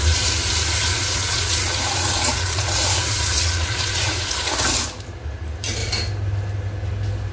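Kitchen tap running, water splashing over a knife blade as it is rinsed in the sink; the flow stops suddenly about four and a half seconds in. A few light knocks follow near the end.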